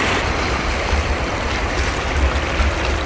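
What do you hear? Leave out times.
Strong wind buffeting the microphone as a restless low rumble, over a steady wash of waves.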